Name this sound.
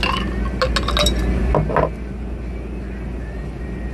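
ice clinking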